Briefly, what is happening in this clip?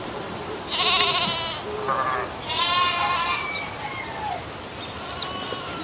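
Lambs bleating.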